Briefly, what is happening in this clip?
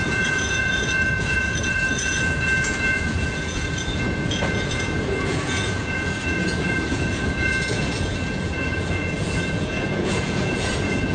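Freight cars rolling past at close range, with a steady rumble and wheel clatter on the rails.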